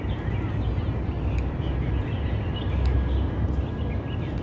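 Small birds chirping repeatedly over a steady low rumble of outdoor city noise.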